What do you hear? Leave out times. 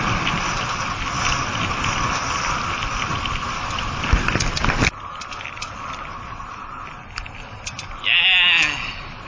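Steady rushing wind and road noise on a camera riding along on a bicycle.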